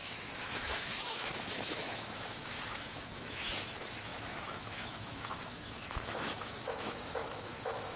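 An insect's steady high-pitched call, one unbroken tone, with faint rustles and light taps from canvas and netting being handled, the most noticeable about half a second in.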